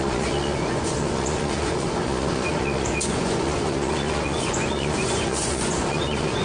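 A steady low hum with birds chirping now and then, mostly in the second half, and a few sharp clicks.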